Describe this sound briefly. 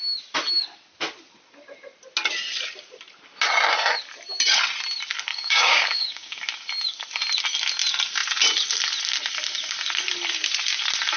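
Puris deep-frying in a wok of hot oil, sizzling, with a metal slotted skimmer clinking and scraping against the wok.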